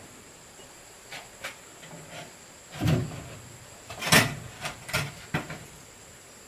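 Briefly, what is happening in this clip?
Irregular wooden knocks, clicks and scrapes of timber being handled and worked by hand, with a few sharper, louder knocks spread through.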